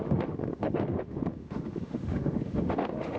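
Wind from a passing dust devil buffeting the microphone in uneven, rumbling gusts.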